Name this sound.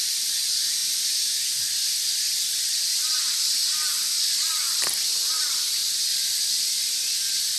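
cicada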